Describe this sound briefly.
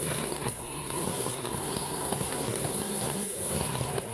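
Husqvarna 542RBS backpack brush cutter's 42cc two-stroke engine running at high revs while cutting tall, thick grass. Its pitch repeatedly sags and recovers as the cutting head bites into the grass on each swing.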